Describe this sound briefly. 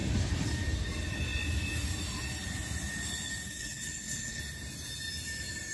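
Freight train's tank cars rolling past: a steady low rumble of wheels on rail, with thin high-pitched wheel squeal held over most of it.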